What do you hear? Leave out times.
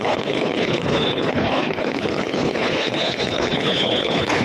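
Many fireworks and firecrackers going off across a neighbourhood at once, a continuous dense crackling and popping with no break.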